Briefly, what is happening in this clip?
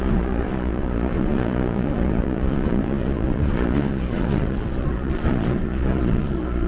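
Metro train heard from inside a moving carriage: a loud, steady running roar with a held whine.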